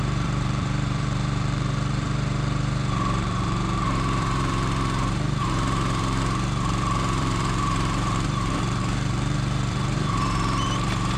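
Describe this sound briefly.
Small engine running steadily to power a Kranman log loader's hydraulic crane as it is worked, with a higher whine that comes and goes as the boom moves.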